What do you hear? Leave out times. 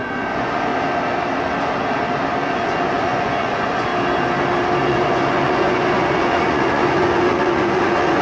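ETR 500 Frecciabianca high-speed electric train standing at the platform with a steady electrical hum of several fixed tones.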